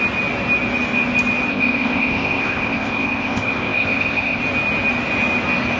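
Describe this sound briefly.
Steady, loud machine noise with a continuous high-pitched tone held over it and a low hum beneath.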